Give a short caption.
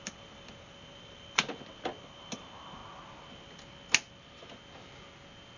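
Sharp metallic clicks and snaps of pliers working hose clamps onto the heater hoses at the heater core fittings.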